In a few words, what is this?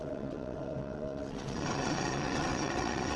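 tram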